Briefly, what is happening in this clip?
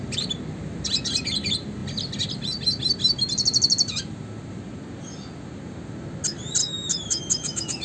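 Male red siskin (Spinus cucullatus) singing.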